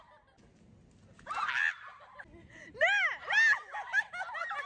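Girls shrieking and laughing in high, rising-and-falling squeals. The voices start about one and a half seconds in and are loudest around three seconds in.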